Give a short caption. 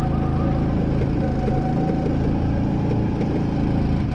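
Go-kart's small engine running steadily as the kart drives around the track, heard from on board.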